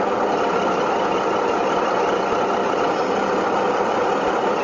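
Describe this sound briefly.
Tractor engine sound running steadily and evenly, with no revving or change in pitch.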